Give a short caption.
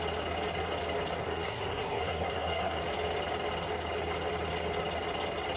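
Centec 2B milling machine running in horizontal mode, fast and in middle gear, its arbor-mounted disc cutter taking a cut along a metal bar. A steady mechanical running sound with constant whining tones and a low hum.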